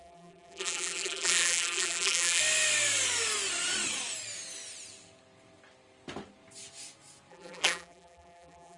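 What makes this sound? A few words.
power tool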